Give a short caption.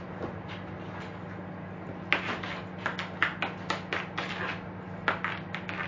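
A cream-point cat playing with a feather wand toy on a hard floor: light taps and scuffs of its paws and the toy.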